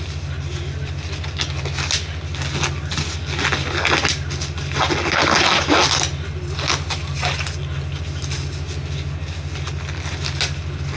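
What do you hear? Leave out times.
Steady low electrical hum.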